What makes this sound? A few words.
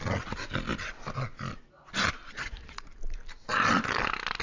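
dog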